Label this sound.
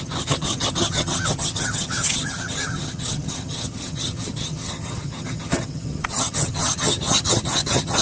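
sidewalk chalk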